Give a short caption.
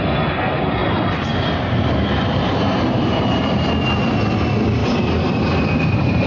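Twin-engine jet airliner at take-off power climbing away.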